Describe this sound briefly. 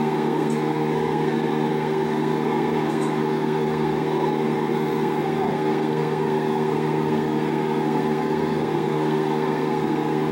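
A steady mechanical hum that does not change, with a faint click now and then.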